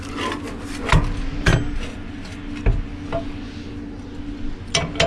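Steel tongue and hitch of a header trailer being handled, giving about five sharp metal clanks and clinks, the loudest two about a second and a half and one and a half seconds in, and a quick pair near the end, over a low steady hum.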